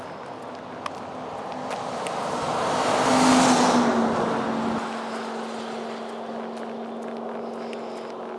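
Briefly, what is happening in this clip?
Highway traffic passing close by: three vehicles, each swelling up and fading away, with tyre and engine noise. The last one, a motor home, carries a low engine hum that dips in pitch as it goes past.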